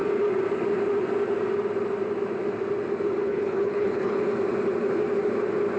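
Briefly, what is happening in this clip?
Single-engine light propeller aircraft's engine and propeller droning steadily at cruise, heard inside the cabin.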